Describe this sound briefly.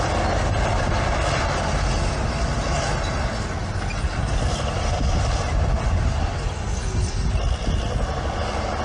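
Diesel engine of heavy earthmoving machinery running steadily, a continuous deep rumble.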